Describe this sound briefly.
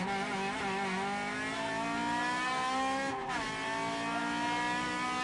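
Honda Civic VTi rally car's four-cylinder engine heard from inside the cabin, driven hard on a rally stage.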